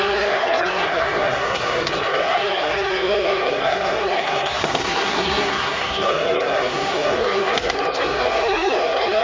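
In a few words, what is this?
horn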